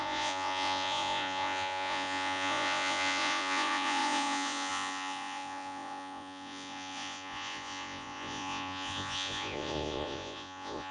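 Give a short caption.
Radio-controlled Insane Cat racing catamaran's modified Zenoah two-stroke petrol engine running flat out, a steady high-pitched drone.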